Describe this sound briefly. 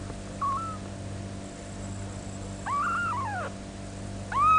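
Two-week-old kitten mewing over and over in high-pitched calls that each rise and fall.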